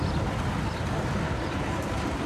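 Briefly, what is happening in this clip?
Engines of classic muscle cars and everyday traffic idling and creeping forward in slow traffic: a steady low rumble.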